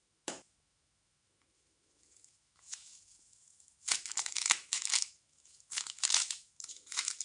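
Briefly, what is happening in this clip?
Thin plastic piping bag crinkling and crackling as it is squeezed and peeled away from soft clay.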